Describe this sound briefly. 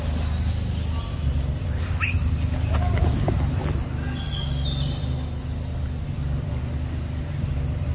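Forest ambience: faint insect trilling and an occasional short bird chirp over a steady low rumble.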